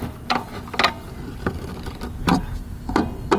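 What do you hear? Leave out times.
Scattered small clicks, taps and rattles from a replacement control board for an Atwood/Dometic RV water heater being handled, fitted and screwed into the heater's metal compartment. A steady low hum runs underneath.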